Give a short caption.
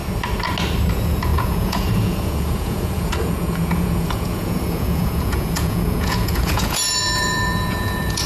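Small metal clicks and ticks of a hex key and brake cable being worked loose at an electric scooter's disc brake caliper.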